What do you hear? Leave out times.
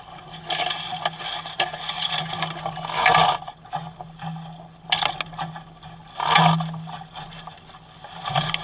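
Water splashing and rushing against a Sunfish sailboat's hull as the boat tacks.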